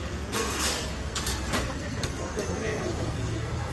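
Busy street-food stall ambience: a steady low hum under indistinct customer voices, with a few sharp clicks and clatters of cooking utensils on the griddle in the first half.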